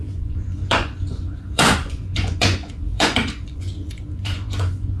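A handful of faint, sharp clicks and rubs, about six spread over a few seconds, from a small diecast toy car being turned over in fingers close to the microphone.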